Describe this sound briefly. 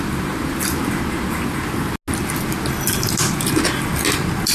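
Close-up eating sounds from two people eating rice and chicken curry with their hands: chewing, biting and wet lip smacks.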